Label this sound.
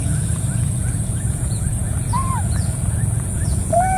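monkey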